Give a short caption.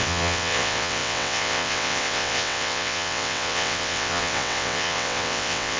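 Heavy downpour: a steady, even hiss of rain.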